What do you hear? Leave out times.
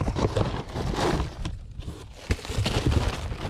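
Cardboard box being opened and a new condenser fan motor pulled out of its plastic wrapping: irregular rustling, crinkling and cardboard scraping.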